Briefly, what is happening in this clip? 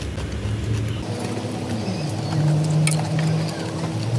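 A metal spoon clicking against a glass bowl several times as cornflakes in milk are stirred and scooped, over a faint steady low hum.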